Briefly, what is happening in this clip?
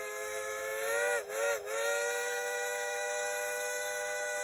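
Steam locomotive's whistle blowing a chord of several notes together.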